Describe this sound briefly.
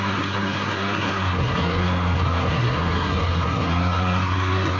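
Dynahoe 160 backhoe engine running steadily.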